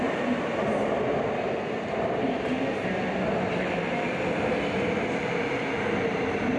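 Seoul Subway Line 2 electric train running into the station at speed past the platform screen doors: a loud, steady rush of wheels on rail with the whine of its traction motors.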